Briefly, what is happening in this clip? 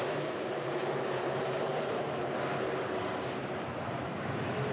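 Dirt-track modified race cars' V8 engines running at speed as the field laps the oval, a steady, loud engine noise with pitches that rise and fall as cars pass.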